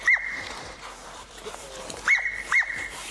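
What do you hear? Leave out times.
Dog held back by its harness, giving a run of high-pitched yelping whines, about nine in three quick bunches, each ending on a held note: the eager whining of a protection dog waiting to be let go for a bite.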